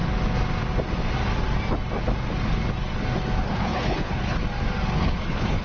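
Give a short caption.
Airbus AS365 N3 Dauphin helicopter's twin Turbomeca Arriel 2C turboshaft engines running steadily on the ground, with a constant turbine whine over a heavy rumble. This is a ground engine run to check the aircraft after preventive maintenance.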